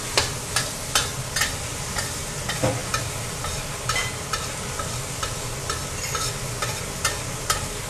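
Metal spatula stirring spice paste in hot oil in a stainless-steel wok: a steady sizzle with irregular sharp clinks of the spatula against the wok, about one or two a second.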